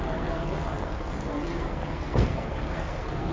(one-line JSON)
{"title": "羅山村, Fuli Township - in the Agricultural Market Center", "date": "2014-09-07 14:52:00", "description": "in the Agricultural Market Center, Many tourists, Traffic Sound, Birds singing, Very hot weather\nZoom H2n MS+ XY", "latitude": "23.21", "longitude": "121.27", "altitude": "218", "timezone": "Asia/Taipei"}